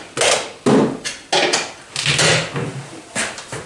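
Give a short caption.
Irregular clicks, knocks and clatter of metal tools and fittings being handled while a metal shaper is set up for a cut.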